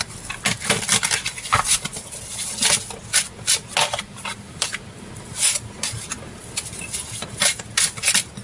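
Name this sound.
playing cards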